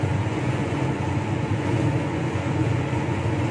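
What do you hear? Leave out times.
Steady whooshing hum of a clean-air hood's blower fan running.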